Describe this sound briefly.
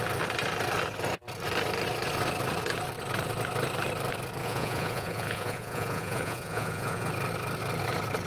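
Scroll saw running steadily, its blade cutting slowly through purpleheart hardwood. The sound drops out for an instant a few times.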